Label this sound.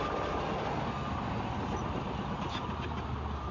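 reversing alarm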